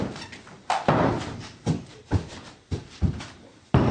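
Heavy bare-foot thuds and stamps on a carpeted floor, about seven in four seconds, from the run-up, take-off and landing of an acrobatic tricking move; a hard thud near the end as he lands.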